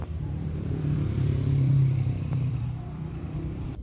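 A motor vehicle's engine passing on the street, its low hum growing louder to a peak about two seconds in and then fading.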